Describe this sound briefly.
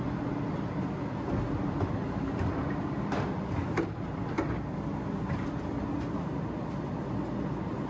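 Labrie split-body garbage truck running steadily while its hydraulic cart tipper lifts a wheeled trash cart up and tips it into the hopper.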